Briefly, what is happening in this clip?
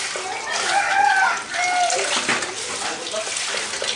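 Tap water running and splashing onto leafy greens being rinsed in a plastic basin, with the clatter of handling leaves and bowls.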